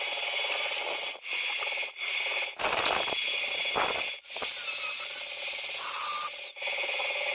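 Stick-welding arc crackling and hissing in short, cut-together pieces. Near the middle comes a high, wavering whine from an angle grinder for about two seconds.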